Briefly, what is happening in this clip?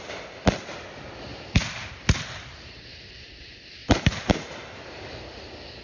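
Consumer firework cakes firing aerial shots.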